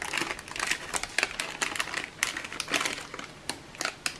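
Small clear plastic bag of suction cups crinkling and rustling as it is handled, with many small irregular clicks and ticks.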